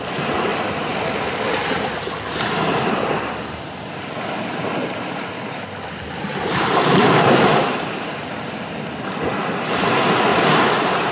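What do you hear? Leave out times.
Small waves on a calm sea washing up on a sandy beach.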